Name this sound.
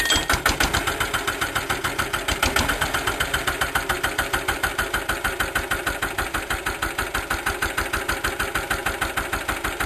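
diesel engine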